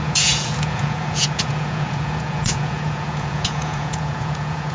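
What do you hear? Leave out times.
Small plastic LEGO-compatible bricks handled and pressed together, with sharp clicks as pieces snap into place.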